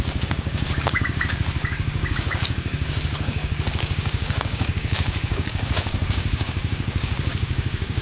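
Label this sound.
boat engine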